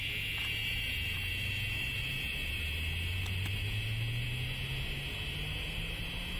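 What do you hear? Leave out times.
Chorus of cicadas.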